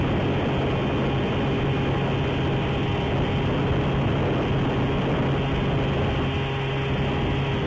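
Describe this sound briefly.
Bixler II model plane's electric pusher motor and propeller heard from the onboard camera, running steadily with a loud rush of air.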